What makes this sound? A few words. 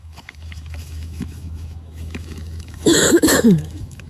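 cough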